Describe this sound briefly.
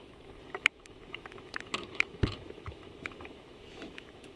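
Rain pattering: irregular sharp ticks of raindrops striking the camera, over a steady soft hiss.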